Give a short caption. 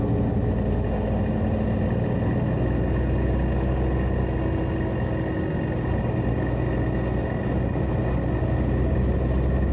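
Cabin noise of an articulated LAZ city bus under way: a steady low rumble of engine, drivetrain and tyres, with hum tones that slowly rise and fall as the bus changes speed.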